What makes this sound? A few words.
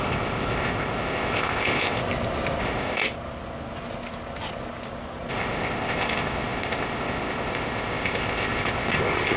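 paper wrapper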